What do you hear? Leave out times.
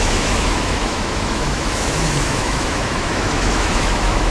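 Road traffic passing on a wet road: cars and a van go by one after another, their tyres hissing on the soaked tarmac and swelling as each one passes.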